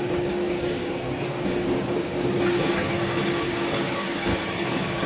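Sawmill log carriage rolling along its rail while the saw runs and cuts into a pine log: a steady mechanical hum under a continuous sawing hiss, which grows brighter about two and a half seconds in.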